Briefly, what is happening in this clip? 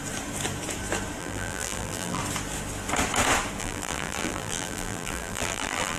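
A seasoning shaker being shaken over raw chicken in a metal tray.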